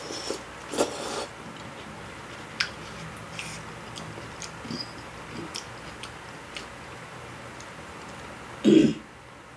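Hot kimchi noodles being slurped and chewed, with a few light clicks of chopsticks against the bowl, and a short, loud clearing of the throat about eight and a half seconds in.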